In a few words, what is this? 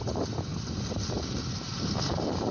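tiller engine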